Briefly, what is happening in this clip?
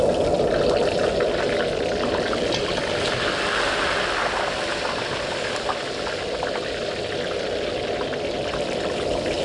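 Battered pork pieces deep-frying in a wok of hot oil: a steady bubbling sizzle over a constant low rush.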